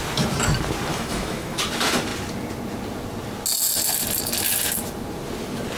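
Dry rice koji grains poured into a glass bowl on a kitchen scale: a dense, crackling rattle of grains hitting glass, starting a little past the middle and lasting about a second and a half, after a few soft knocks of handling.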